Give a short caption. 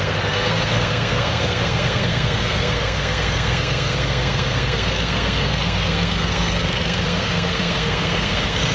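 Heavy diesel machinery running steadily on a railway track-renewal site: bulldozer, excavators and a ballast train's engines, a constant low drone. A high-pitched whine comes and goes several times over it.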